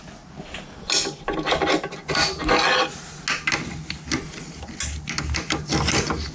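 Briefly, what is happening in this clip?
Irregular clicks, taps and scrapes of steel parts being handled: a square tool bit being fitted and adjusted in a fly cutter mounted in a milling machine spindle, with the mill not running.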